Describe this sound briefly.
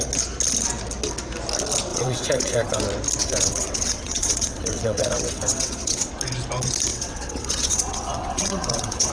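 Poker chips clicking and clattering, handled and riffled in players' fingers, with many small clicks throughout. Low voices are heard a few times.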